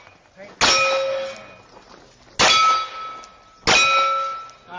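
Four handgun shots fired at steel targets, about one to two seconds apart, the last near the end. Each shot is followed by the ringing of a struck steel plate, and each plate rings at its own pitch.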